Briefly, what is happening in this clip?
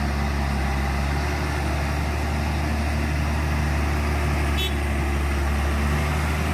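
Hino 500 FM 260 JD truck's diesel engine running steadily under load as the truck climbs a steep hairpin bend.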